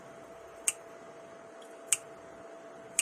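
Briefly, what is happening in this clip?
Scissors snipping herb stems.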